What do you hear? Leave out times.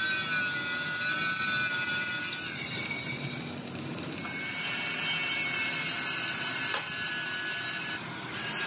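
Stick (shielded metal arc) welding on steel plate: a steady crackling sizzle from the electrode arc.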